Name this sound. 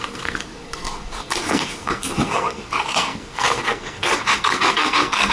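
flower handling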